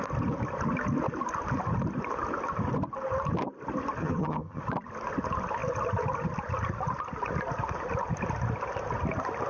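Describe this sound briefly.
Flowing stream water heard through an underwater camera: a steady rushing noise with a rough, crackling texture.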